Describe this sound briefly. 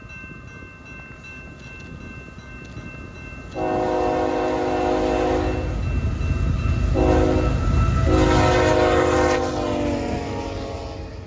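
Canadian Pacific ES44AC diesel locomotive sounding its air horn for a grade crossing.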